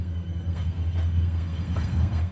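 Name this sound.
train horn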